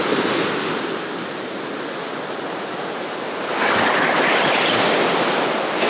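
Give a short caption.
Ocean surf: waves breaking and washing in, the roar swelling and ebbing in slow surges.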